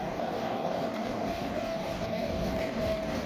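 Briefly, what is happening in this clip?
Tobu 9050 series electric train running at steady speed, with a steady motor-and-gear hum over wheel and rail noise.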